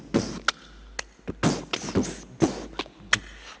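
A man beatboxing a drum pattern into a handheld microphone, imitating a kick drum with a string of short percussive mouth bursts and clicks at an uneven rhythm.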